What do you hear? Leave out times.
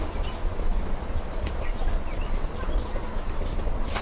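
Two people eating noodles with forks: scattered sharp clicks of chewing and mouth smacks and of forks against china plates, over a low steady hum.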